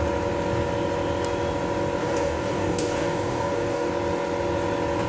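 Silicone spatula stirring thick cheese cream in a saucepan on the stove, with a few faint clicks against the pan, over a steady electrical hum.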